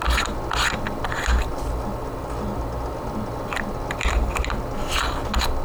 Sound effects > Objects / House appliances
A Blistex Lip Medex lid opening and closing.